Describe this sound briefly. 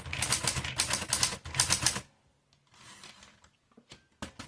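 Smith Corona Standard portable typewriter typed on at speed.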